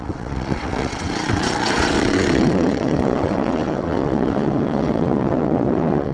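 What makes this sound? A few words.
rally vehicle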